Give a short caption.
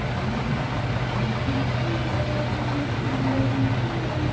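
Mitsubishi Fuso FM215 truck's 6D14 inline-six diesel running as the truck pulls slowly up.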